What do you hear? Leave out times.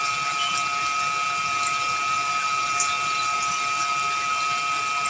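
Small pond pump running steadily: a constant hum with a high, thin whine over water noise.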